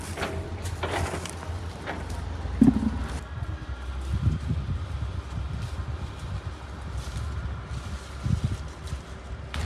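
Persimmon tree branches and leaves rustling as fruit is picked, with one sharp knock about three seconds in and a steady low rumble underneath.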